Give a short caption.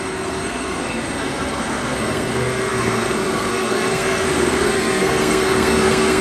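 Steady rushing mechanical noise with a constant hum, slowly growing louder.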